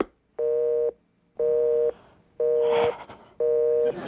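Telephone busy tone: four steady beeps, each about half a second long and about a second apart, signalling that the call has been cut off.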